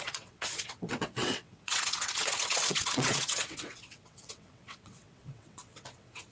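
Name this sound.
plastic bag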